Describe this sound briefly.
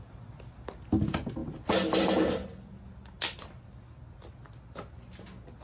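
A freshly sawn ash slab being pulled off the log and dropped.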